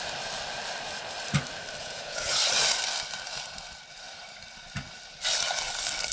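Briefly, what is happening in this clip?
Chopped onions sizzling loudly as they fry in hot oil in an aluminium pot over a wood fire, with an occasional knock against the pot.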